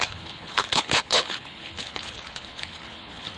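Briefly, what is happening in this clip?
Plastic courier bag and its clear plastic wrap crinkling as they are handled and pulled open by hand.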